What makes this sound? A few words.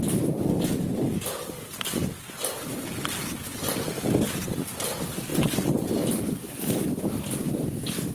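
wind noise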